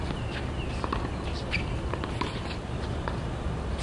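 Outdoor ambience at a tennis court between points: a steady low rumble with scattered light clicks and taps, the sharpest about two seconds in.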